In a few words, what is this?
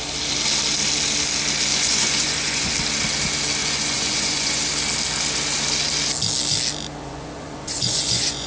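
water faucet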